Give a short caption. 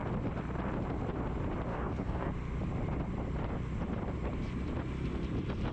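Heavy wind buffeting on the microphone of a motorcycle riding at road speed, with the engine running steadily underneath.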